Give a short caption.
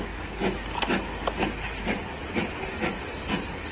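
Steam locomotive working slowly while shunting.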